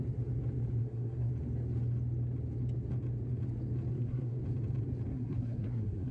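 A turboprop airliner's wing-mounted engine and propeller drone steadily, heard from inside the cabin beside the engine: a loud, even low hum over a rumble.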